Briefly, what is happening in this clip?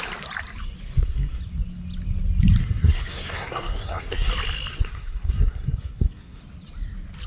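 A baitcasting reel.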